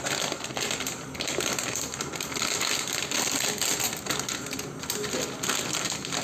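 Foil-lined plastic chip packet crinkling and crackling as hands pull its sealed top apart and open it: a dense, irregular run of quick crackles.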